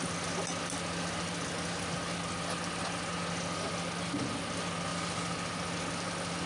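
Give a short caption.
A steady low mechanical hum throughout, with faint sticky squishing and small clicks of flour-and-oil homemade slime being kneaded and pressed by hand.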